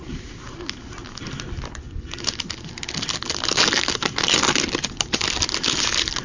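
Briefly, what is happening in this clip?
Foil trading-card packs from a Chronicles football hobby box crinkling and tearing as the box is opened and the packs are handled and ripped open.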